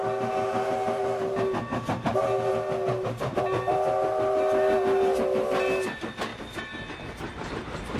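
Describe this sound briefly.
New Haven #3025, a 2-8-2 Mikado steam locomotive, working hard with a rapid, even exhaust beat.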